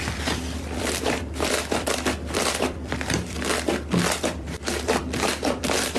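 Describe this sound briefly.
Slime pressed and kneaded by hand, giving a dense run of small crackles and pops over a steady low hum.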